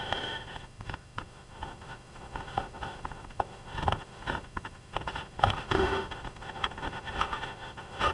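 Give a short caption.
Wind rushing over an action camera's microphone, with a jacket rubbing and scraping against the camera housing.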